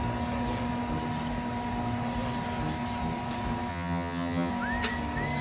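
Steady hum over a constant background noise, with a few short chirps and a single click about four and a half seconds in. No welding arc is heard yet.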